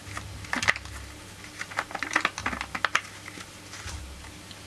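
Irregular light clicks and taps, with a cluster of them about two to three seconds in, over a low steady hum.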